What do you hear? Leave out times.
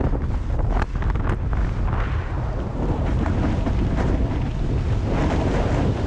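Heavy wind buffeting the microphone at riding speed on a snowboard descent, a steady low rumble, with the board's edges scraping and hissing over packed snow, swelling now and then through the turns.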